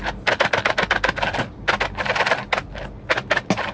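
Boiled, dehulled soybeans rattling inside a lidded plastic food container as it is shaken and tilted to mix in tempeh starter: bursts of rapid clicking with brief pauses.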